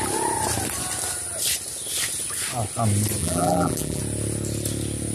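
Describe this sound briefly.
A man's wordless voice: short hums and exclamations that rise and fall in pitch.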